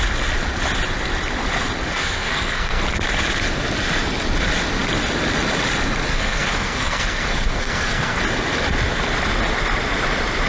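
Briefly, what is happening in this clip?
Sea water rushing and splashing around a kayak riding small surf, heard from just above the waterline.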